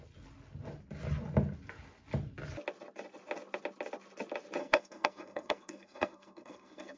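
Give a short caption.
Kitchen clatter of dishes and utensils.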